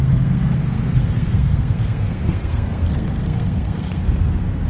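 Downtown street traffic: a steady low rumble of vehicles, with one engine's low hum fading away in the first second.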